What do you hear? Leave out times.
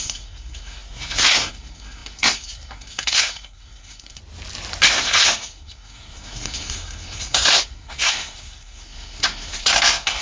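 Shovels scraping and chopping into a pile of sand and cement on the ground, turning the mix by hand to work the sand from the bottom into the cement.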